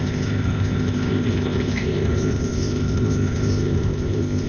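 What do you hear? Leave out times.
Electric potter's wheel motor running at a steady speed, a loud, unchanging hum as a large bowl of wet clay is thrown on it.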